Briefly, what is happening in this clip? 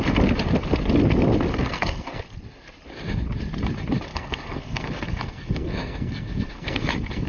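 Downhill mountain bike ridden fast on a dirt trail, heard from a camera on the bike or rider: a loud rush of wind on the microphone with tyre and frame noise.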